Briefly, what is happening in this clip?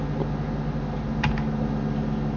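Computer keyboard keys clicking.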